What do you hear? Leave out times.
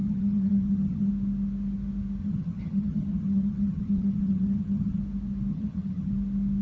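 Steady low hum of a standing passenger train, heard from inside the carriage.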